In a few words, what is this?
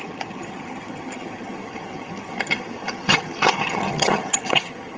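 knocks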